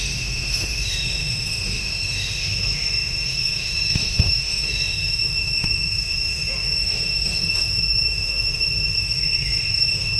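Insects keeping up a steady, unbroken high-pitched drone, over a low rumble, with one short knock about four seconds in.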